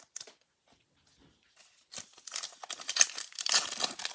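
A foil baseball-card pack being torn open and crinkled by hand, the crackling starting about two seconds in after a few faint taps.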